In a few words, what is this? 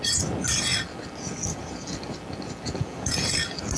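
spoon and bowl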